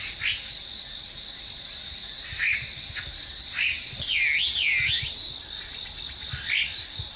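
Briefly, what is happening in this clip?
Chinese hwamei singing.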